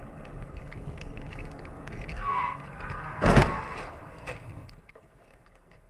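Car road noise heard from inside the cabin, then a brief tyre squeal about two seconds in. About a second later comes a single loud crash of a vehicle collision.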